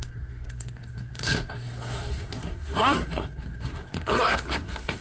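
Pens slid into a fabric pen pouch with a light click, then the pouch's zipper pulled closed in a few short rasps.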